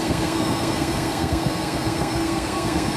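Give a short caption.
Vertical lathe running, its table turning a submersible pump casing as it is machined: a steady mechanical drone with a constant hum.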